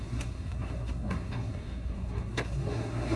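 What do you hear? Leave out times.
Scattered sharp clicks and light knocks of plastic and metal parts being handled inside an open desktop computer case, as its CPU cooler fan is taken off, over a low steady hum.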